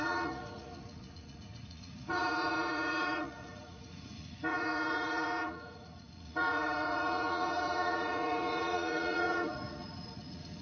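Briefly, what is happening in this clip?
Great Lakes Central freight train's diesel locomotive sounding its horn in four blasts for a road crossing.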